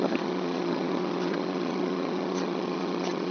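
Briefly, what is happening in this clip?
Ford 4000 tractor engine running at a steady idle.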